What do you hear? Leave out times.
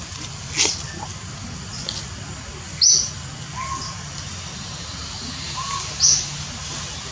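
Short, high-pitched animal chirps, about seven of them scattered through, over a steady low background hum.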